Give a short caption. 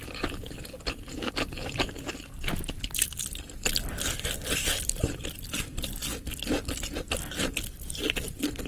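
Close-miked eating sounds for ASMR: wet chewing and mouth sounds with many small clicks throughout.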